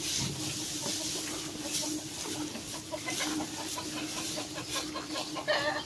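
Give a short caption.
Cattle pulling at and chewing dry straw at a feed rail, with short rustling crackles throughout over a steady low hum.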